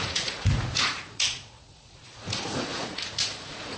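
Footsteps and a few light clicks and knocks of someone walking across a hard floor. All sound cuts out for about half a second midway.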